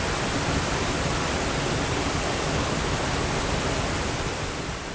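Small waterfall's water rushing steadily, fading out near the end.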